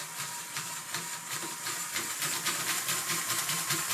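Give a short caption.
Lego Wankel rotary engine model running on its electric Lego motor.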